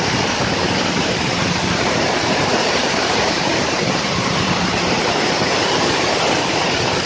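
CNC 6040 router's spindle milling a round hole in an aluminium plate with a small end mill: a steady, dense cutting noise.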